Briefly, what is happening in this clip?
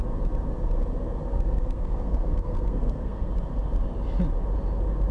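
Steady low rumble of a car driving at road speed, engine and tyre noise heard from inside the cabin, with a faint steady hum over it.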